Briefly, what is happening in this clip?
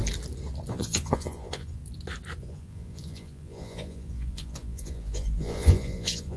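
A person chewing food close to the microphone, with many short wet mouth clicks and smacks.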